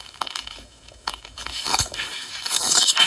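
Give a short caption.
Pages of a paperback comic book rustling and crinkling as they are handled and turned by hand: a series of short papery rustles.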